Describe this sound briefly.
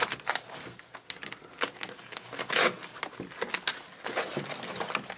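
Football shoulder pads being handled while the removable inner pad liner is worked: irregular clicks, knocks and rustles of the hard plastic shell, padding and straps.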